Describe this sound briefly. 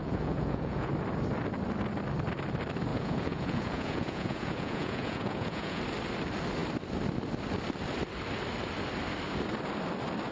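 Steady wind rush buffeting the microphone of a camera riding on a moving Ducati Multistrada motorcycle, with the bike's engine running underneath.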